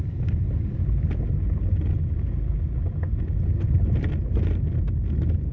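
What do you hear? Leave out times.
Car interior noise while driving slowly on a rough dirt and gravel road: a steady low rumble of engine and tyres, with frequent small clicks and knocks as the car rides over stones and bumps.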